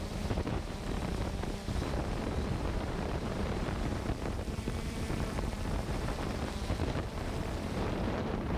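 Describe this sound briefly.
Multirotor drone's motors and propellers running steadily, heard close up from the camera on the drone, with a steady hum and heavy wind buffeting on the microphone.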